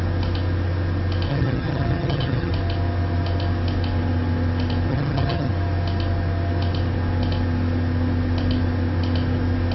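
Computer mouse clicking irregularly, about one or two clicks a second and often in quick pairs, over a steady low electrical hum.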